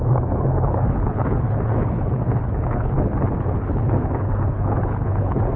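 BMW R1200R boxer-twin engine running steadily while riding, under wind rushing over the camera's microphone.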